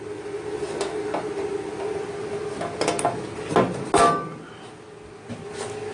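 Metal parts being handled: light clicks and clinks, then two sharper metallic knocks about three and a half seconds in, the second the loudest and ringing briefly, over a steady faint hum.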